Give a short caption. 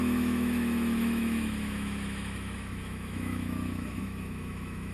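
Can-Am Outlander ATV engine running under throttle while riding.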